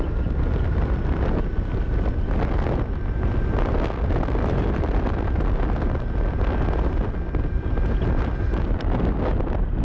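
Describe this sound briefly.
Heavy wind buffeting the microphone on a moving Kaabo Mantis Pro electric scooter, a steady low rumble.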